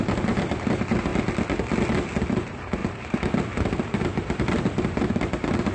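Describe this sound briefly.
Fireworks barrage: aerial shells and firecrackers going off in a dense, continuous rattle of bangs and crackling, with a few brief lulls.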